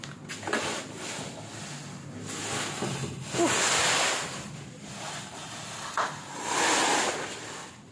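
Plastic tarpaulin rustling and crinkling as it is pulled and spread over a load, in two longer swells about two and six seconds in.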